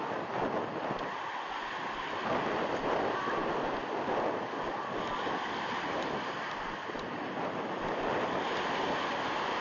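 Small waves breaking and washing over a pebble beach, with strong wind buffeting the microphone: a loud, steady rush of surf and wind that swells a little near the end.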